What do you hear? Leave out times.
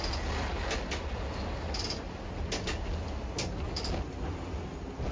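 Vintage open electric tramcar running along its track.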